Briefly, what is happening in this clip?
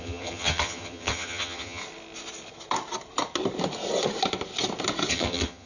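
Handling noise: scattered clicks, knocks and rustles of objects being picked up and moved close to the microphone.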